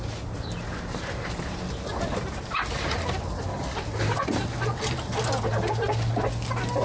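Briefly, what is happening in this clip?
Poultry clucking.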